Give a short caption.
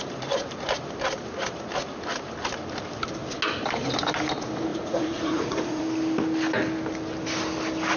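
Light, scattered clicks and knocks of hands working on a car's plastic airbox and air intake.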